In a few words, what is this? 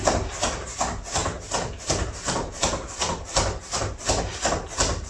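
footsteps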